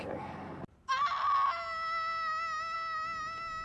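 One long high-pitched held note with a slight wobble, starting about a second in after a brief break and lasting about three seconds, then sliding quickly downward near the end.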